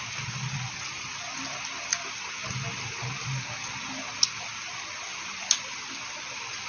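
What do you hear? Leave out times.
People eating rice and food by hand: soft wet chewing and lip-smacking with scattered sharp clicks.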